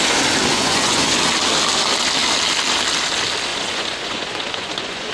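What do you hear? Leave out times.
Steady rain falling on a road and on foliage.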